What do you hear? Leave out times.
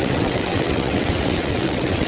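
Ocean surf breaking and washing around the rocks below the pier, a steady rush of noise, with wind rumbling on the microphone.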